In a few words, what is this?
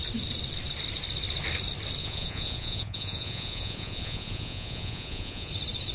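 cricket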